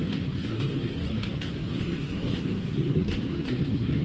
Münzgasse, Tübingen - Münzgasse, Tübingen 2
Mittelalterliche Gasse mit Fachwerkhäusern, Fußgängerzone.
Kirchenglocken, Fußgänger, Fahrrad, leichter Regen.
Church bells, pedestrians, bicycle, light rain.